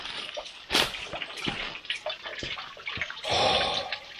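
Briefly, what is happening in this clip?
Footsteps crunching and scuffing over dry leaf litter and stones, in irregular steps, with water dripping and trickling.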